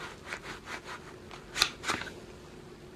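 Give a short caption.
Taurus PT640 Pro pistol being pushed and rocked in a polymer paddle holster: a string of small clicks, scrapes and rubs of plastic on plastic.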